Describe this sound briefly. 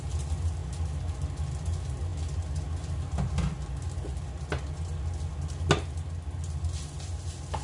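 Fried rice sizzling in a frying pan as it is stirred with a wooden spatula, with scattered clicks of the spatula on the pan and a steady low hum underneath. One sharp knock.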